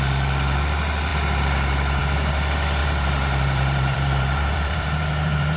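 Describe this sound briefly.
John Deere 3350 tractor's diesel engine running steadily close by.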